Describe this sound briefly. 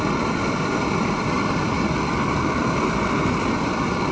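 Steady, even rushing noise with no breaks.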